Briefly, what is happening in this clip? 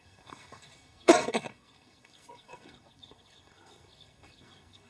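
A chicken calling.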